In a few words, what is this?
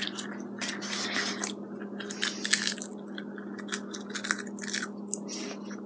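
mouth sounds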